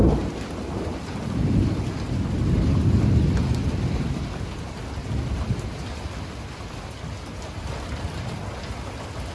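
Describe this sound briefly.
Steady rain with thunder.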